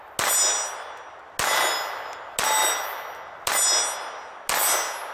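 Ruger LCP II .22 LR pocket pistol firing five shots about a second apart. Each shot is followed by the ringing of a hit round steel plate target, fading over about a second. A short faint click comes near the end.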